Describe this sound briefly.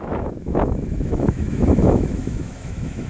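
Royal Enfield motorcycle riding through a roofed passage, its engine and road noise running steadily.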